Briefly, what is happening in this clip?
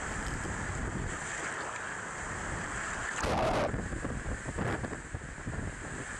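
Hurricane-force wind buffeting the microphone over the rushing and breaking of storm-surge water across a flooded street, with driving rain.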